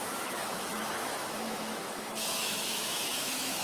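Amusement-park helicopter ride running, with a steady wash of mechanical noise. About two and a half seconds in, a loud hiss of air starts abruptly and holds steady, from the ride's pneumatic arm cylinders venting as the cars are raised or lowered.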